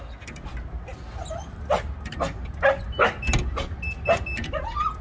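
A dog jumping up at a glass door, its claws tapping and scratching against the glass in a run of irregular clicks and knocks, with a few short whines.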